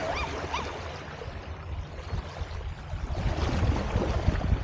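A dog barking and yelping, a few short high calls in the first second and fainter ones later, over a steady low rumble.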